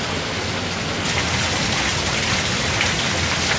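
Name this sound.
rain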